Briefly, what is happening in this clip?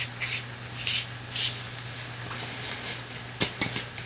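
Hands handling clear plastic caps and a flashlight. There are a few sharp clicks.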